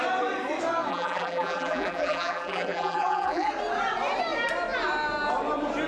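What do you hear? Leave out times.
Many people chattering at once, their voices overlapping into a steady babble.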